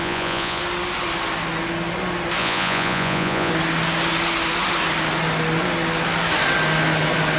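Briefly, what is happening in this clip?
Samsung Bespoke Jet cordless stick vacuum running over high-pile carpet: a steady rushing whir with a low hum, stepping up through its suction modes.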